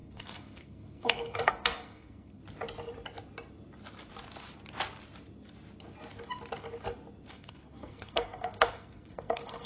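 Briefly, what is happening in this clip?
A metal tortilla press lined with a plastic sheet being worked by hand as corn masa dough is pressed into rounds: scattered knocks and clatters from the press's lid and handle, with plastic rustling between them.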